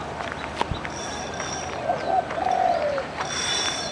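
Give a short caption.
Doves cooing, with three short bursts of a high whirr from a fishing reel being wound while a big catfish is played; the last burst is the longest and loudest.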